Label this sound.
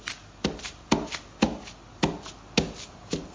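potato stamp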